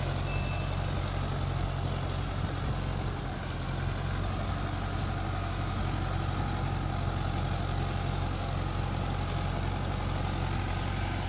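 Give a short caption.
Diesel engine of a Shaktimaan 614 two-wheel-drive tractor running steadily while it drives a rotavator through wet paddy mud.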